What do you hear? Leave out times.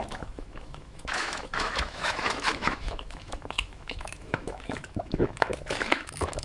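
Close-up eating sounds: biting and chewing soft pastry.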